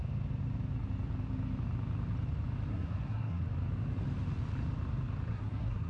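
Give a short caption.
Off-road all-terrain vehicle engine running steadily under way, a dense low drone that holds an even level throughout.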